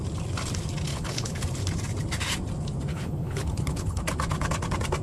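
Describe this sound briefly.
Dry laver (gim) sheet crackling and rustling under the hands as a gimbap is rolled and pressed, in many short sharp crackles over a low steady hum.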